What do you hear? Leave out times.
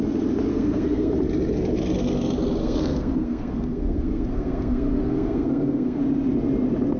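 Car engines running with a low, steady drone as cars pull out of the lot, led by a red sixth-generation Chevrolet Camaro.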